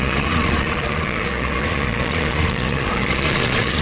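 A steady low engine rumble with a faint constant hum above it.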